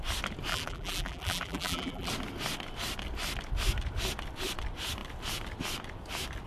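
Hand trigger spray bottle squirting a cleaning liquid onto a boat hull: a rapid, even run of short hissing squirts, about three a second.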